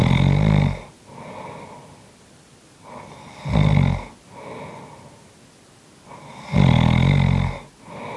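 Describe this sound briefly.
A person snoring in a steady rhythm.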